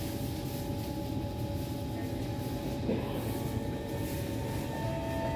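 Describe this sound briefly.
Kawasaki C151 metro car standing with a steady electrical hum.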